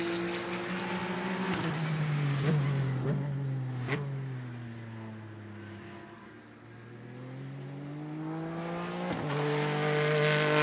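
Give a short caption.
Ligier JS P4 prototype's 3.7-litre naturally aspirated Ford Cyclone V6 racing engine on track.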